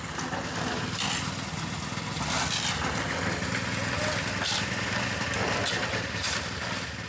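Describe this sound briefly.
Stone-masonry site sound.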